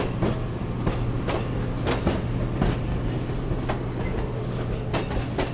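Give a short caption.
HO-scale model train running past, with a steady low hum and the wheels clicking over rail joints.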